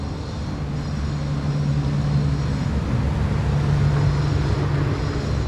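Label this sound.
vehicle engine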